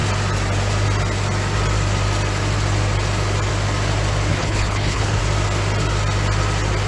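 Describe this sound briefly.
Ursus tractor's diesel engine running steadily under load, heard from the cab while it pulls a trailer spreader throwing lime.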